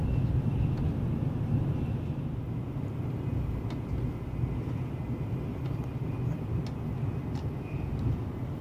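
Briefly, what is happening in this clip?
Tokaido Shinkansen bullet train heard from inside the passenger car while running at about 280 km/h: a steady low rumble of running noise. A faint high whine sits over it for most of the first two-thirds.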